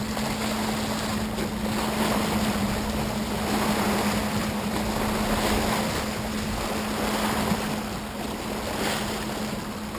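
Wind on the microphone over small waves lapping against shoreline rocks, with a steady low hum underneath.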